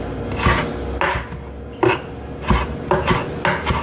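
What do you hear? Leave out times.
Chef's knife chopping fresh basil on a plastic cutting board.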